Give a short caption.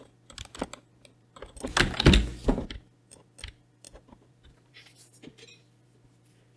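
Computer keyboard keys and mouse buttons clicked in scattered taps as shortcuts are pressed. The taps are faint.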